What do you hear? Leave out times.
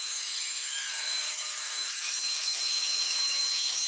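Sliding table saw cutting wood, its blade ripping through live-edge hardwood boards with a steady high whine over the cutting noise. The sound shifts abruptly a few times as the shots change.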